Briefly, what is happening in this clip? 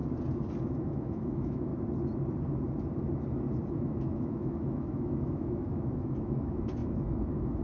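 Steady cabin noise inside a Boeing 737 MAX 8 during descent: an even, low rumble of airflow and the CFM LEAP-1B engines, with a faint steady high tone above it.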